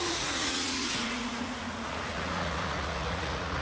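Car on the road: steady road and engine noise, with an engine note that falls in pitch over the first two seconds.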